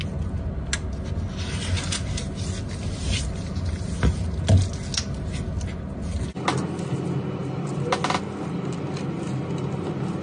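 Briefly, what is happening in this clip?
Handling noise from an iPhone 11 Pro Max's frame and small internal parts being picked up, turned and set down on a work table: scattered sharp clicks and light knocks.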